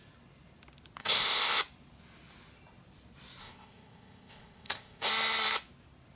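Pentax PC-3000 compact 35mm film camera firing twice. Each press of the shutter release is followed by a short whir of its motorized film advance, about a second in and again near the end. A sharp shutter click comes just before the second whir.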